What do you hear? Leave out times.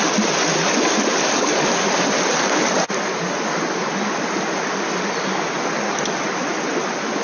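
Shallow creek water running steadily over a riffle, an even rushing hiss.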